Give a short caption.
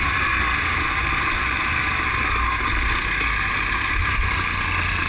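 Off-road engines running while riding a rough dirt trail, with steady wind rush over the microphone.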